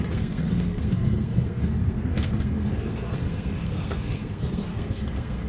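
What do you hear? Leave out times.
Dry sand-cement crumbles crushed and ground by hand inside a terracotta clay pot: continuous gritty crunching and rubbing, thick with small crackles.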